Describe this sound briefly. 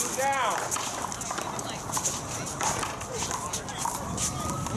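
Overlapping voices of players and spectators calling out and chattering, with occasional sharp knocks of a ball struck by a solid paddle during a rally.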